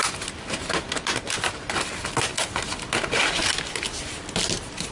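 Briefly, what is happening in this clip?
Stiff card clicking and crackling as die-cut toppers are pushed out of a Hunkydory printed cardstock topper sheet, with the sheet rustling under the fingers.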